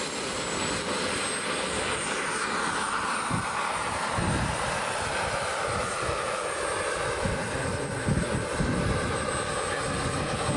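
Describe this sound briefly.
Radio-controlled scale model Mi-24 Hind helicopter powering up and lifting off.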